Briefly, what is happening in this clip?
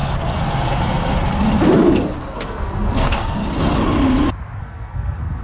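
Sur Ron electric dirt bike's motor whining, its pitch gliding up and down with the throttle, under a loud steady rush of noise.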